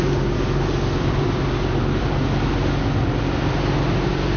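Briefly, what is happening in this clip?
Engine of a 6.5-metre rigid-inflatable boat (RIB) running steadily under way, with wind on the microphone and water rushing past the hull.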